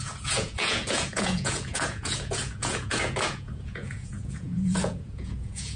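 A deck of tarot cards being shuffled by hand, cards slapping and sliding against each other in a quick, uneven run of soft clicks, about three or four a second, the loudest about a second in.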